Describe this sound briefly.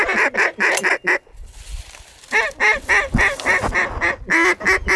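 Hand-held reed duck call blown in four runs of quacks, each run starting loud and tapering off in volume: duck-calling to bring birds in over the decoys.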